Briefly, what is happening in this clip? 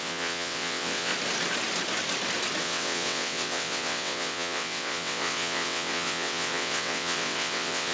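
Several rapier looms running together, a steady, rapid mechanical clatter.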